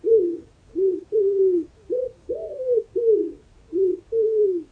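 An animal calling over and over: about ten short calls in quick succession, each sliding slightly down in pitch.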